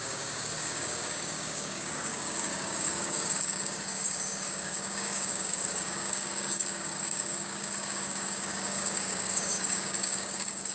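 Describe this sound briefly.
Massey Ferguson Dynashift tractor's diesel engine running steadily under load while pulling a mouldboard plough through the soil, heard from inside the cab. A steady high whine sits over the engine note.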